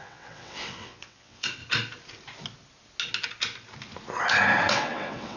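Scattered clicks and light knocks as an abrasive disc is taken off a bench grinder's spindle and a 240-grit disc is fitted, with a short scraping rub about four seconds in.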